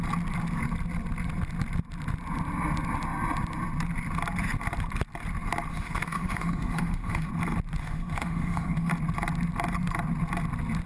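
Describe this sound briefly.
Continuous rumble of wind and tyre vibration picked up by an action camera on a bicycle riding fast along a bumpy dirt trail, with a few sharp knocks from bumps.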